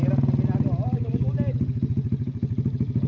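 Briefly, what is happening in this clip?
Small single-cylinder underbone motorcycle engine running under way, opened up and eased off in three uneven surges as the throttle is worked by the rider's feet instead of his hands.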